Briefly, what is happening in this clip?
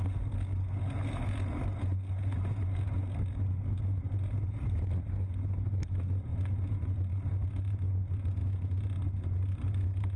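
Loud, steady low rumble of wind and road vibration on a seat-post-mounted action camera as the bicycle rides along a paved path.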